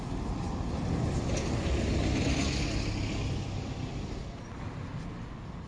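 A motor vehicle passing close by: low engine rumble and tyre hiss that swell about one and a half to two and a half seconds in, then slowly fade away.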